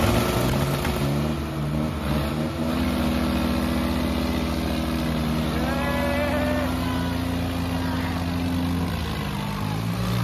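Diesel tractor engines running hard under heavy load in a tractor tug-of-war, the Sonalika DI 35 nearest. The engine note rises at the start, holds steady, sags about eight and a half seconds in and climbs again near the end.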